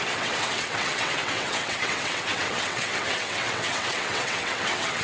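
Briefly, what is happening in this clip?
Jacquard power looms running, a loud, steady, rapid mechanical clatter without pause.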